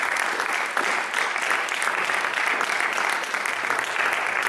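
Audience applauding: a steady patter of many hands clapping at once.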